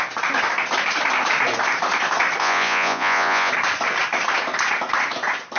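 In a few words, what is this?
applause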